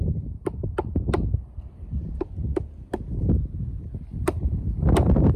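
Kharkiv Forge Russian-style axe splitting dry kindling on a wooden chopping block: a run of about a dozen sharp wooden chops and knocks at uneven intervals.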